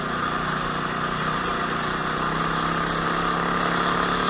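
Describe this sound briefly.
Motorcycle engine running steadily at low, even revs while riding a rough dirt lane.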